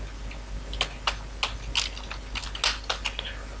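Computer keyboard being typed on: a short run of separate key clicks at an uneven pace.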